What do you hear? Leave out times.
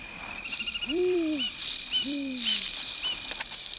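Porcupine rattling its raised quills in several loud, hissing bursts.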